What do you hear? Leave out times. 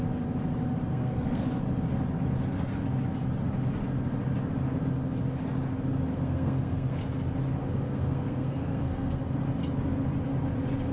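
Route bus's diesel engine running at a steady cruise, heard from inside the passenger cabin, with a few light rattles.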